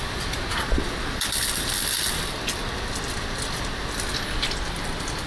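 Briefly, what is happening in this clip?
Low hiss and scattered light ticks of a small adjustable drip-line sprayer misting water onto wood-chip mulch and leaves.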